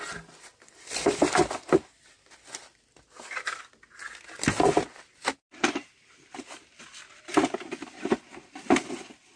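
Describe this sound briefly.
Cut bamboo poles being handled on dry leaf litter: irregular knocks and scrapes of the poles, with a few sharp knocks, between crunching and rustling of dead leaves.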